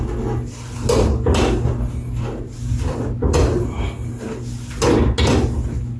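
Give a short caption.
Leg extension attachment of a home weight bench, loaded with weight plates, clunking with each repetition.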